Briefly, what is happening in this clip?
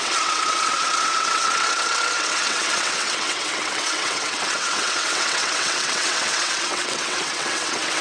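Yamaha FZ16's single-cylinder engine running at highway speed under a steady rush of wind and road noise.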